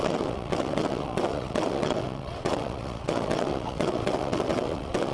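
Aerial firework shells bursting overhead in a rapid, continuous barrage of loud bangs, several every second.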